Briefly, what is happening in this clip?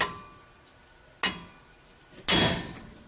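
Three hard metal hammer blows on a truck's steering knuckle and ball joint, the first a quick double strike, each ringing briefly. The ball joint is being knocked loose from the knuckle by hammering, because no ball-joint separator tool is at hand.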